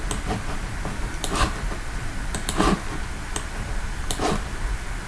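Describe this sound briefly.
Computer mouse clicking: a run of irregular, short clicks as the pointer picks tools and draws.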